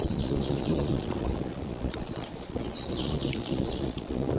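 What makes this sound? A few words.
animal call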